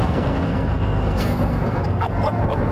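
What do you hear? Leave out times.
Inside the cabin of a Rimac Nevera electric hypercar at over 200 km/h on the motorway: a steady, heavy rumble of tyres, wind and drivetrain as the car slows under braking.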